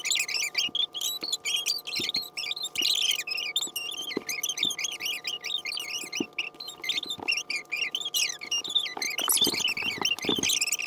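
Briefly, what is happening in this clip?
Bubble wrap crinkling and crackling as it is squeezed and wrapped into a ball by hand.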